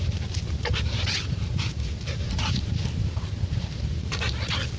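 Excited dog panting and whining in short bursts, several times over, as it jumps up.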